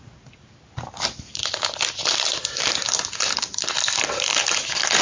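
Foil wrapper of a Panini Prizm trading card pack crinkling and tearing as it is pulled open by hand. It starts about a second in and grows louder.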